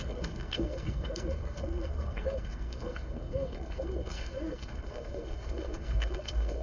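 Crisp fried kachori crust crackling and clicking as it is broken apart by hand and dipped into daal, over soft, repeated bird cooing in the background and a steady low hum.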